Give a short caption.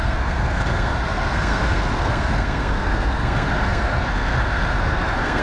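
Steady wind rumble on the microphone of a camera riding on a moving bicycle, mixed with city traffic and road noise.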